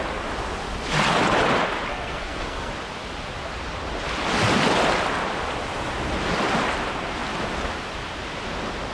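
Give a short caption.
Small sea waves washing up onto a sandy shoreline right at the water's edge.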